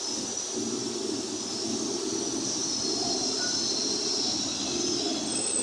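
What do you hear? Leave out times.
Distant city road traffic, mostly motorcycles and cars, heard from above as a steady low hum, with high chirping over it.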